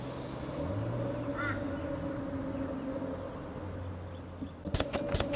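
Steady hum of a Queensland Rail electric suburban train moving slowly through the yard. A crow caws once about one and a half seconds in. Near the end come four quick, sharp clicks.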